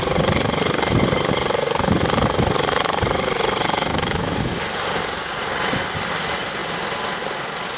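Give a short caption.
Helicopters flying close by: rotor noise with a steady high turbine whine, cut together from several shots so that the sound changes abruptly a few times.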